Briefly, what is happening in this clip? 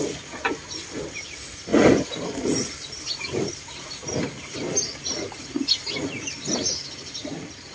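Dairy cows tearing at and chewing dry hay at a feed rail.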